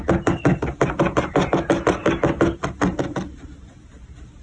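Felting needle punching through wool fibres and a felt base into a foam pad, a quick, even run of soft stabs about six a second that stops about three and a half seconds in.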